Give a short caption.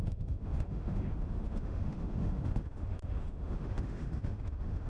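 Strong wind buffeting the microphone.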